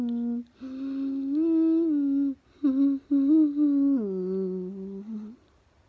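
A boy humming a slow tune in long held notes that step up and down in pitch, with two short breaks, stopping shortly before the end.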